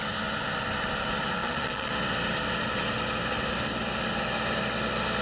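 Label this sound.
tractor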